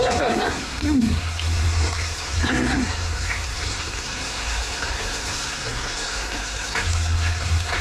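Vegetable spring rolls deep-frying in hot oil in an aluminium pot: a steady sizzle with small scattered crackles. A voice is heard briefly near the start and about two and a half seconds in.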